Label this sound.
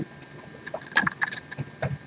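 computer mouse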